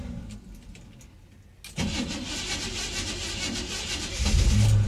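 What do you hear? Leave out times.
A pickup truck's starter cranking the engine in two tries.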